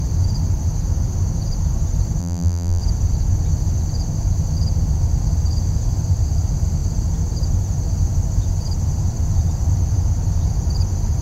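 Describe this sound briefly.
Outdoor insect chorus: a steady high-pitched chirring.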